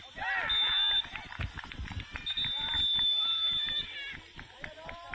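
Referee's whistle blowing for full time: three blasts at one steady high pitch, a short sharp one about half a second in and a long final one about two and a half seconds in. Players' shouts sound around them.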